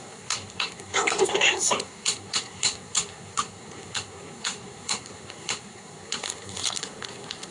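Fingernails picking and scratching at a stuck sticker on a cardboard product box, making a string of irregular sharp clicks, about two a second; the sticker will not come off.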